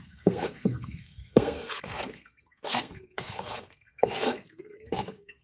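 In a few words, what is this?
stirring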